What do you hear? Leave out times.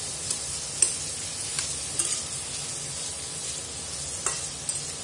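Sliced onions sizzling steadily in hot oil in a stainless steel kadai, stirred with a metal spatula that clicks and scrapes against the pan now and then. A steady low hum runs underneath.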